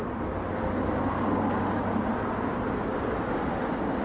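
Bus approaching on the road: engine hum and tyre noise grow louder over the first second and a half, then hold steady.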